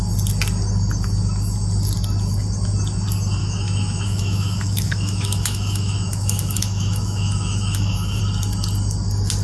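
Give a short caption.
Baby macaque biting and chewing a cicada, giving scattered sharp crunches and clicks, a few louder than the rest.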